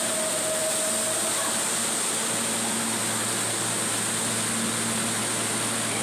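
Steady hum and rush of an R160 subway car standing at an underground platform, its ventilation and onboard equipment running, with no rise or fall in pitch.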